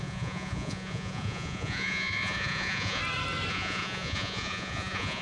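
High-pitched shouted voices calling out, long drawn-out calls that rise and fall in pitch, starting about two seconds in and coming again through the second half, over a steady low hum.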